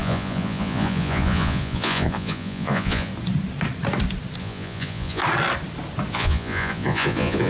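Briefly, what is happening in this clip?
Plastic bottles and other small objects being handled in a bathroom cabinet, giving irregular clicks and knocks.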